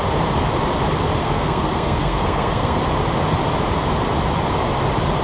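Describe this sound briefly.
Waterfall and mountain stream rushing over rocks in a steady, dense wash of water noise. The level and tone shift abruptly several times.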